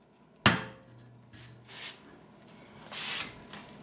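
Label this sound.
blacksmith hammer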